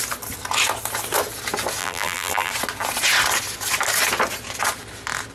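A folded glossy paper poster being unfolded and handled: irregular rustles and crinkles of stiff paper, dying down near the end.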